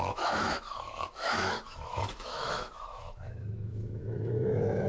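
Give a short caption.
Fishing cat growling.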